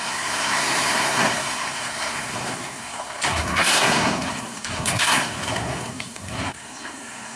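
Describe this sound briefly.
Trucks on the road.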